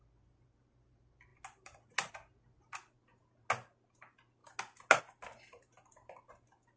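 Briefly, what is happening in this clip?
Irregular plastic and metal clicks and taps from work on a laptop's underside: the SSD in its drive mounting pushed into the bay and the bottom cover panel fitted back.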